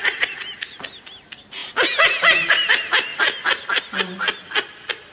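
A young man laughing hard in quick repeated bursts: a short bout at the start, then a longer one from about one and a half seconds in.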